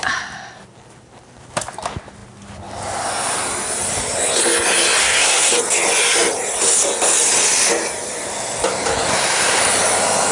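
Canister vacuum cleaner switched on about three seconds in, then running steadily as its nozzle sucks ash and cobwebs out of a small metal barbecue tray. A few knocks of handling come before it starts.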